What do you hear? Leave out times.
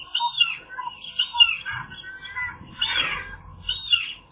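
Wild birds singing and calling outside a magpie nest.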